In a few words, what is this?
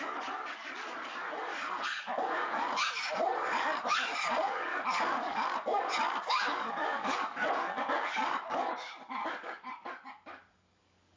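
animal calls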